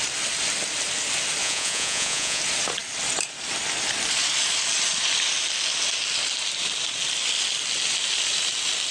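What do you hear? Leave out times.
Pork belly, pork neck and marinated meat sizzling steadily on a flat griddle.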